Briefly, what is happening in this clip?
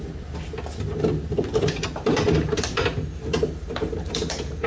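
Irregular clicks, knocks and scraping from hand tools working a long screw out of an ice maker's housing.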